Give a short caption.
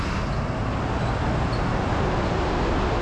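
Steady low rumble of road and engine noise from a car moving slowly in city traffic.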